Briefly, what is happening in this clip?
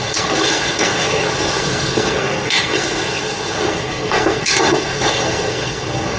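Mutton and onions sizzling in oil in a pot while being stirred together with a spoon, with a steady frying hiss and a few sharp clicks and scrapes of the spoon against the pot. The onions are only being softened, not browned.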